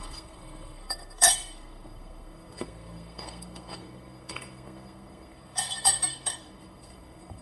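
Small metal clicks and clinks from a brass lock cylinder being handled with steel tweezers and tools: one sharp click about a second in, a few light ticks, then a quick run of clinks about five and a half seconds in as it is set down for disassembly.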